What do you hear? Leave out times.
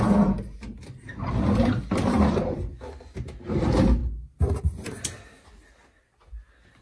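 Bathroom vanity drawers and cabinet doors being slid and swung open and shut again and again, each stroke a short rubbing slide, with a couple of sharp clicks as they close.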